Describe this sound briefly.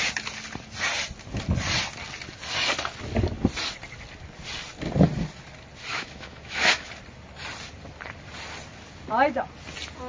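Short straw hand broom sweeping a carpet in short, repeated scratchy strokes, with occasional dull thumps.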